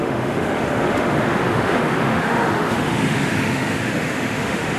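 Sea surf breaking and washing over the rocks below, a steady rush of waves that swells a little about one and a half seconds in.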